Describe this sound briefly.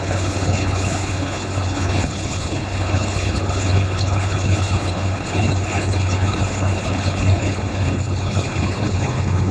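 Diesel engines of Caterpillar wheel-tractor scrapers running steadily as they work the dirt: a steady low engine drone under a broad even hiss.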